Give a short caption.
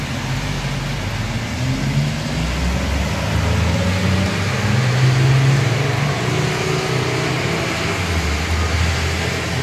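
Heavy rain falling steadily, with cars driving along the wet road. Their engine hum and tyre noise swell and fade under the rain's hiss.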